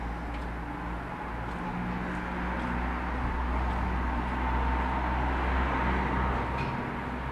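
Road traffic: a motor vehicle passing close by, its engine hum and road noise swelling over the middle and easing off near the end.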